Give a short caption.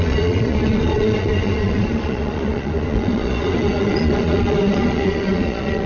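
Passenger train coaches rolling past on the rails: a continuous rumble of wheels on track, with steady squealing tones from the wheels held throughout.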